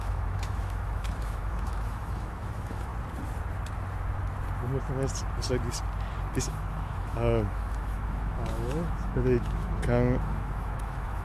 Centenary Park, Calgary, AB, Canada - Owls
This is my Village
Tomas Jonsson